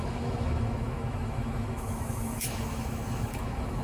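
Steady low background rumble, with a single sharp click about two and a half seconds in as a small metal gum-pack pipe is handled.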